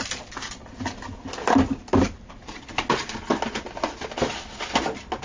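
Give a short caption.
Plastic packaging being handled: irregular crinkling and rustling throughout.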